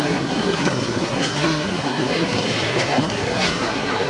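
San Francisco cable car turning on the Powell and Market turntable: a steady rumble of the car and its rail gear, with crowd voices in the background.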